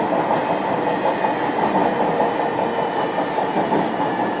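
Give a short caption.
Running noise inside a JR Kyushu 305 series electric train, in motor car MoHa 305-106: a steady rumble of wheels on the rails, with a faint high whine.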